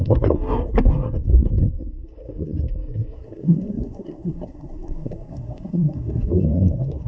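Muffled low rumble of water against an action camera's waterproof housing underwater, with a few short bubbling gurgles.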